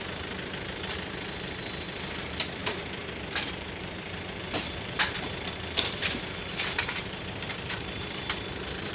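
An engine runs steadily, with a scatter of sharp clicks and knocks through the middle.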